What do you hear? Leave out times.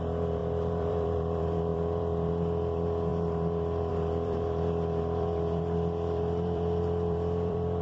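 Small boat's motor running steadily while underway, with a steady hum over a rush of wind and water.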